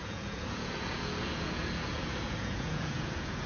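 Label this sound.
traffic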